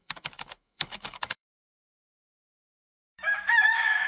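Rapid keyboard-typing clicks in two quick runs, then silence; about three and a half seconds in, a loud, held call with a slightly wavering pitch begins and is still sounding at the end.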